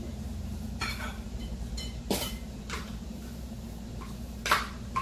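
A utensil scraping and knocking against a blender jar as thick cheese dough is emptied into a glass bowl: a handful of short clinks and knocks, the sharpest about two and a half and four and a half seconds in, over a steady low hum.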